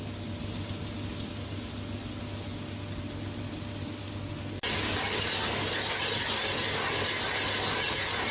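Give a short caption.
Food sizzling as it fries in a stainless steel pot, stirred with a metal slotted spoon that scrapes and clinks against the pot.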